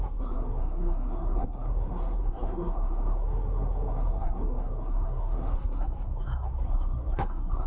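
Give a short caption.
Belarus MTZ-82 tractor's four-cylinder diesel running steadily, heard from inside the cab, with scattered knocks and rattles from the cab and the trailed disc harrow.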